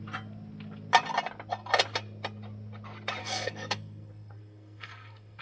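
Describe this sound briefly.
Clicks, clinks and knocks of a small teapot and a portable butane stove being handled.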